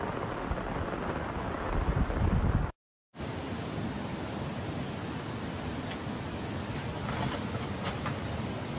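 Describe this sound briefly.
Muddy floodwater rushing through a street with rain falling, a steady, dense water noise.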